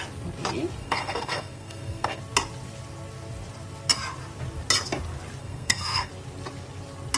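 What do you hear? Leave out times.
Metal spoon stirring and scraping a creamy vegetable sauce in a nonstick wok, over a steady low sizzle from the pan.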